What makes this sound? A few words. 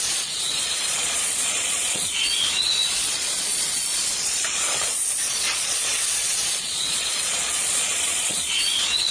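hiss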